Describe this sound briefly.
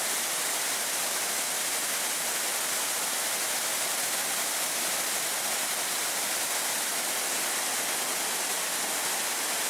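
Steady rush of white water cascading over rocks in a stream, an even roar with no break.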